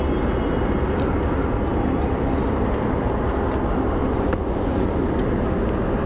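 Royal Enfield Himalayan motorcycle on the move: a loud, steady rush of wind over the microphone with the bike's engine running low underneath.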